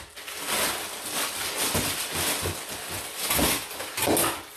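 Rustling and crinkling of plastic wrap and styrofoam packing as panels are pulled out of a cardboard box, with one sharper knock about four seconds in.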